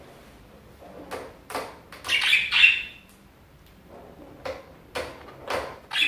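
Budgerigars chirping and chattering in short calls, with a louder burst of squawky calls about two seconds in and another about five and a half seconds in.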